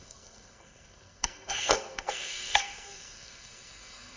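A pressure cooker being opened: a few sharp metal clicks and a clink that rings briefly, then a soft, steady hiss of escaping steam.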